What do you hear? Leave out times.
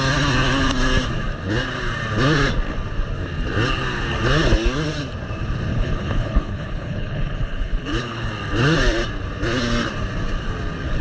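Yamaha motocross bike's engine revving hard and dropping back again and again as it is ridden around a dirt track, heard close up from the rider's position.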